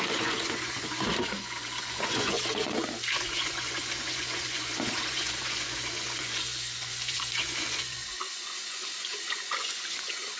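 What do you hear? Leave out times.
Kitchen faucet running steadily into the sink, with scattered knocks and clinks of dishes being handled in the water.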